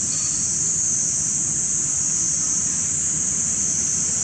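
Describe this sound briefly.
Steady outdoor background: a continuous high-pitched drone with a slight waver over a low rumble, with no distinct calls or knocks standing out.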